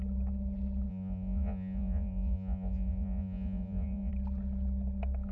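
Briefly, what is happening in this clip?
Small boat's motor running steadily at low speed while towing, a constant low hum that does not change in pitch.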